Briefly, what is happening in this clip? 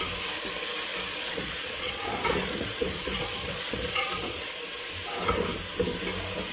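Chicken pieces sizzling in hot oil with browned onion in a metal degchi, a steady frying hiss, with now and then the scrape and clink of a metal skimmer spoon stirring them against the pot.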